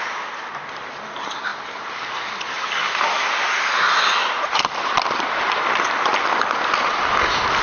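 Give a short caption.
Ice hockey in play: skate blades scraping and carving the ice, with sharp clacks of sticks and puck.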